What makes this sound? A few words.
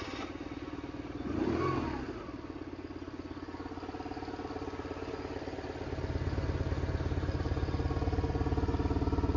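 motorcycle engine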